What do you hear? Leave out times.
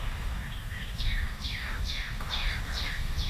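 Turkey yelping.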